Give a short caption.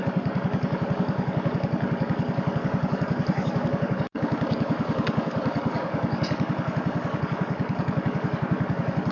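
Small wooden long-tail boat's engine running steadily under way, with a fast, even pulse.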